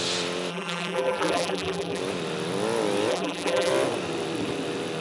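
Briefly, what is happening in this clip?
Triumph Bonneville's parallel-twin engine under way.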